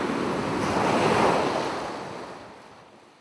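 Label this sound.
noise effect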